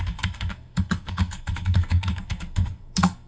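Typing on a computer keyboard: a quick run of keystrokes for about three and a half seconds, with one louder keystroke near the end.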